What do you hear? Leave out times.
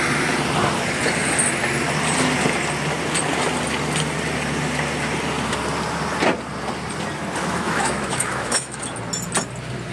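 Heavy truck engines running close by, a steady low drone under a noisy haze with scattered clicks and knocks.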